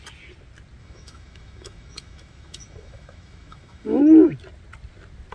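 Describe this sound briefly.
Eating sounds.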